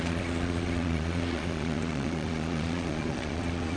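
A steady low mechanical hum with a light hiss, unchanging throughout.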